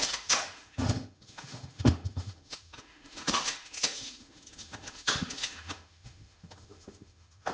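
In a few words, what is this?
plastic wrap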